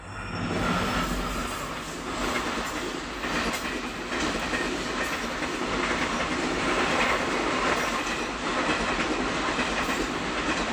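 Indian Railways passenger train coaches passing at speed, the wheels clattering over the rail joints in a steady loud rumble that builds to full loudness about half a second in.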